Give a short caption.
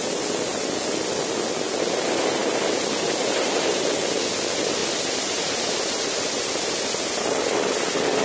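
Steady rush of wind over a motorcycle-mounted camera's microphone while riding at speed, with any engine sound buried in it.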